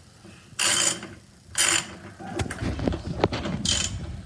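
Ratchet wrench with a 10 mm socket clicking in short strokes as it loosens a door mirror's mounting bolt: two brief bursts of ratcheting about a second apart, then a busier run of clicks and knocks.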